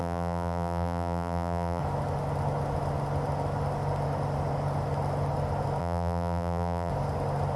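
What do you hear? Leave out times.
Cockpit noise of a light aircraft in cruise: the Corvair 3.0 air-cooled flat-six and propeller drone steadily, with airflow hiss and a thin, steady high whine over the top.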